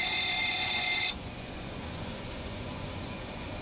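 Boeing 737-800 cockpit fire warning bell ringing during the fire detection test, sounding for just over a second and then cutting off suddenly, over the steady hum of cockpit fans and ventilation.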